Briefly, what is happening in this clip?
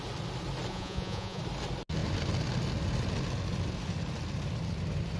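Automatic soft-cloth car wash heard from inside the car: water spray and spinning cloth brushes washing over the body and windows as a steady rushing noise.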